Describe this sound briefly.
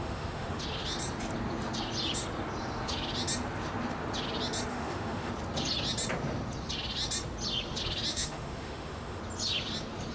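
Ducklings peeping.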